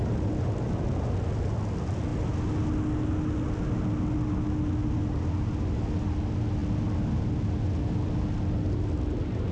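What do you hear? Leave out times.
Carbon-Z Cessna 150 electric RC model seaplane in flight, heard from its own onboard camera: a steady motor-and-propeller hum under heavy wind rush on the microphone.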